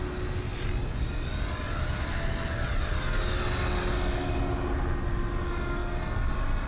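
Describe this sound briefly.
HK450 electric RC helicopter in flight, its rotor and motor whining steadily, the pitch sliding up and down as it manoeuvres and passes.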